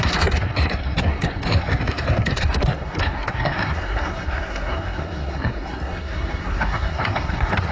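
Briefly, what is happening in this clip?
A car driving, heard from inside: a steady low rumble of road and engine noise.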